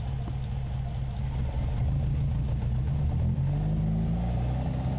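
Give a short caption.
Mitsubishi Celeste 1.6-litre four-cylinder engine on twin Dellorto twin-barrel carburettors, breathing through an open exhaust with a Remus muffler. It idles steadily.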